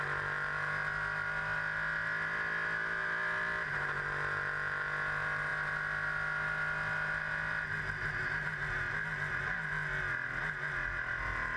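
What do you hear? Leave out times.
LMP3 prototype race car heard from inside the cockpit at speed.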